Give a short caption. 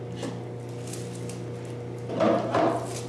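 Knocks and rubbing as a foil roll on its cardboard core is slid onto a metal mandrel bar and the bar is set back into the laminator's brackets.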